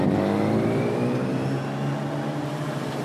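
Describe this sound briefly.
Engines of a slow motorcade of police motorcycles and cars.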